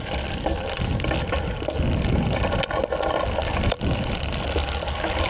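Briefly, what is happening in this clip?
Yeti ASR5 full-suspension mountain bike rolling down a gravel dirt road, heard from a camera mounted on the bike: a steady rumble of tyres and wind, with sharp clicks and rattles from the bike over bumps.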